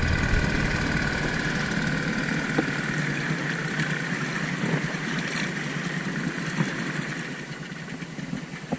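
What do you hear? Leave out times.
Small outboard motor on an inflatable dinghy running steadily.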